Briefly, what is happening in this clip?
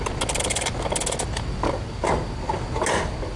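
Hand work in a car's engine bay: clicks, rattles and knocks of tools and plastic parts being handled while an ECU is taken out.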